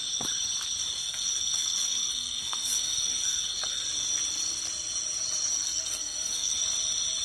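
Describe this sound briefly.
Chorus of rainforest night insects: several steady high-pitched trills layered together.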